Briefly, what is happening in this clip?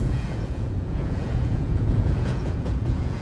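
Double-stack intermodal container freight train passing close by, its wheels rumbling and clattering on the rails.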